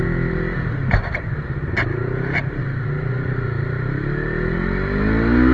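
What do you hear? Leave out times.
Yamaha MT-25's parallel-twin engine pulling through the gears, its pitch rising and falling.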